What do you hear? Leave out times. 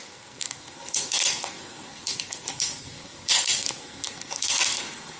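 Mechanism of a 1964 Beaver mechanical adding machine, out of its case, clicking and clattering as its pin frame and toothed racks are worked by hand.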